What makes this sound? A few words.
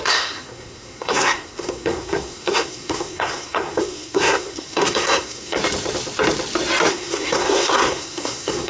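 stirring pan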